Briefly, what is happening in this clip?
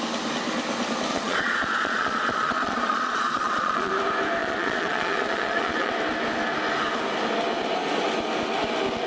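Extreme metal band playing live at full volume: distorted guitars, drums and keyboards in one loud, continuous wall of sound.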